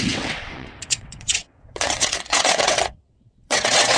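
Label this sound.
rifle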